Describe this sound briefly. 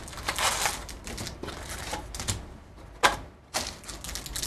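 Cardboard trading-card box being opened and its foil card packs pulled out and handled: irregular crinkling of foil wrappers, tearing and sharp clicks of cardboard.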